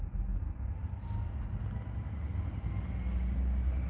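Low, steady engine rumble, slowly growing louder, with a faint click near the end.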